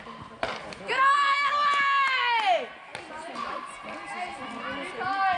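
A softball bat hitting a pitched ball with one sharp crack about half a second in, followed by a long, high shout from the spectators that falls off at the end.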